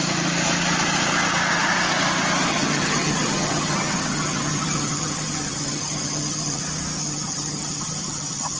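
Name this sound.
ambient noise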